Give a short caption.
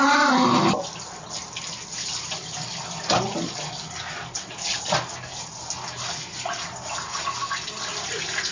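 Water running from a handheld shower head onto a small wet Maltese dog in a sink, a steady hiss with small knocks.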